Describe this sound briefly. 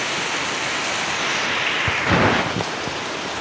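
Steady rain falling on a wire bird cage and gravel, an even hiss.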